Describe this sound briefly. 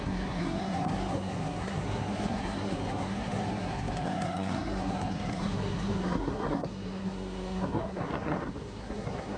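Side-by-side UTV engine running at steady throttle, heard from inside the open cab on a dirt trail.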